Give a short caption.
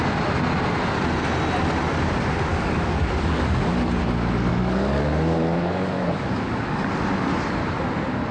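Luxury cars, among them a Mercedes-AMG G 63 and a Bentley Continental GTC convertible, driving off one after another with traffic noise. Their engine notes rise and fall in pitch as they accelerate, and the sound changes abruptly at several cuts between clips.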